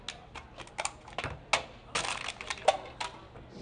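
Clear plastic cups being tapped and slapped on a tabletop in a cup game, a quick irregular string of sharp clacks. Near the end, a brief rushing noise.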